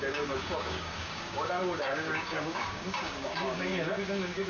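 Paneer, onion and capsicum sizzling on a hot flat iron griddle while a metal spatula stirs and scrapes them. A few sharp clinks come from the spatula striking the plate.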